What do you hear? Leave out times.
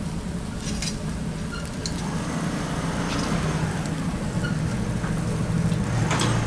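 Fish sizzling as it grills over coal briquettes, with small crackles and clicks, over a steady low hum.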